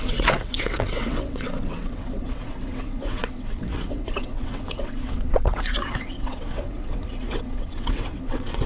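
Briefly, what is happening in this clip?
Ice being bitten and chewed close to a clip-on microphone: irregular sharp crunches with wet, slushy chewing between them, over a steady low hum.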